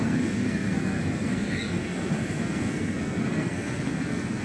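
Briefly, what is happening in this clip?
Freight train of tank wagons rolling past behind a Hector Rail electric locomotive.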